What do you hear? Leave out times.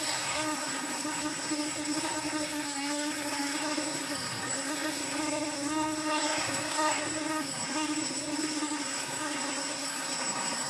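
Walkera Furious 320 quadcopter's brushless motors and propellers whining steadily as it descends on automatic return-to-home, the pitch wavering as the motors adjust.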